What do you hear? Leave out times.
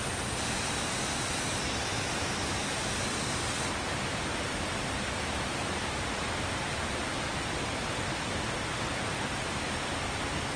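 A steady, loud rushing noise, even across the whole range from deep to hissing. The upper hiss changes slightly in tone a few times.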